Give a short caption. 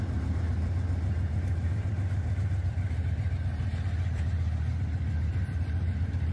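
VIA Rail GE P42DC diesel locomotive running under power as it pulls a passenger train away, a steady low engine drone, with the stainless-steel passenger cars rolling past behind it and a few sharp clicks from the wheels.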